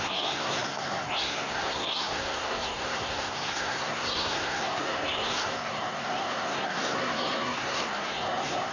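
Outdoor ambience: short high bird chirps now and then, about every second or two, over a steady high insect drone.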